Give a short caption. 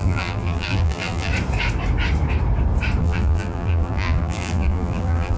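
Two schipperkes playing and scampering on patio tiles, a run of short clicks and scuffs throughout.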